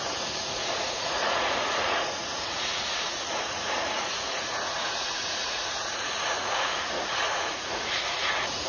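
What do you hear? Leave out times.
Paint being sprayed onto small model car parts.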